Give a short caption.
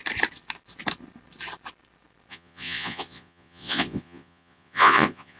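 A trading card being slid into a clear plastic top loader and handled.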